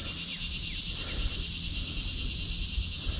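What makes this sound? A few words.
insect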